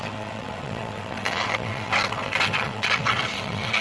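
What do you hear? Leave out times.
Fresh banana leaf rustling and scraping as it is handled and cut into small squares, with scattered light clicks as pieces are laid on a plate. A steady low hum runs underneath.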